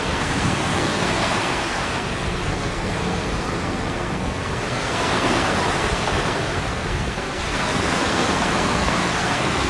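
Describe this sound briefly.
Wind and river waves.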